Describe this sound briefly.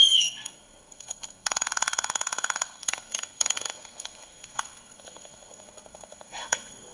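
A pair of Laysan albatrosses calling and clattering their bills in a courtship dance.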